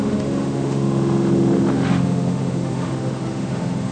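A steady low engine hum with an even, pitched drone, swelling slightly in the middle and easing off again.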